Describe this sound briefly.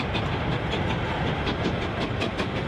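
Steam train sounds.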